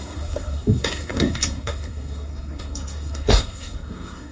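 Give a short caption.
Stainless-steel freezer lids knocking and clanking as they are handled: a few sharp knocks.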